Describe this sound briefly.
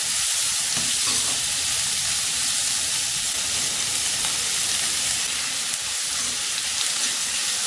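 Urad dal and tempering spices crackling and popping in hot oil in a kadai.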